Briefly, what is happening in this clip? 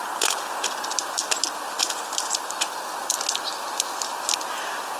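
A Eurasian nuthatch pecking at peanuts through a mesh feeder bag: irregular sharp taps and clicks, sometimes in quick runs, over a steady faint hiss.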